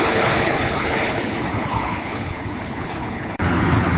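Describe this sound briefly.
Two jet airliners flying low on final approach, one after the other.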